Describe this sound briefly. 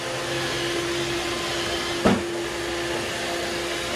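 Robot vacuum (iRobot Roomba) running across a wooden floor: a steady whirring hum with a whine that fades in and out, and hiss.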